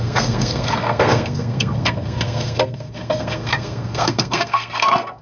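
Short clicks and scrapes of a screwdriver working on a metal back box and a plastic weatherproof socket, over a steady low hum; it goes quieter just before the end.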